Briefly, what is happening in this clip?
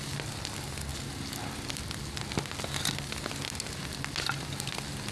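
Wood campfire crackling with scattered sharp pops, and meat sizzling on a wire grill grate set over the fire.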